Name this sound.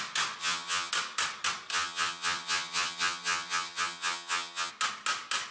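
hammer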